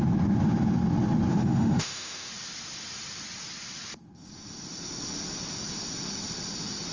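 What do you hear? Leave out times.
Live-steam miniature locomotives hissing steam steadily, with a hum underneath.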